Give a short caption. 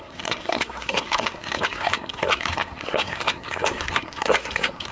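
A Boxer dog lapping water from a plastic bottle held to its mouth: a steady run of quick, wet licks.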